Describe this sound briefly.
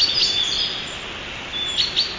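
Small forest songbirds singing and calling.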